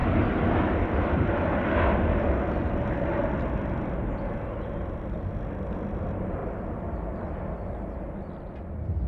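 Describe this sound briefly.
Boeing 787-9 Dreamliner's twin turbofan engines at takeoff thrust.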